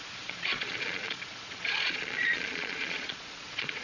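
A few sharp separate clicks and a short rattle from an old desk telephone being handled and dialled.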